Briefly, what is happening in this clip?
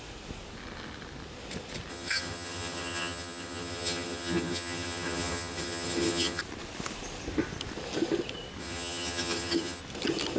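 Fire being lit in a steel fire pit.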